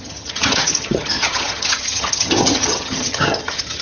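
Foil wrapper of a small chocolate egg being peeled off by hand, crinkling in irregular bursts.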